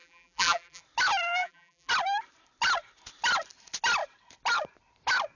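Earth dog barking steadily at a badger it holds at bay underground: about ten sharp barks at an even pace, each dropping in pitch, with two longer, drawn-out ones near the start.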